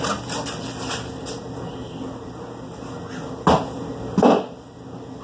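Two sharp knocks about three-quarters of a second apart, the second louder, from a small ball striking a hard surface in a game of fetch; otherwise faint room noise.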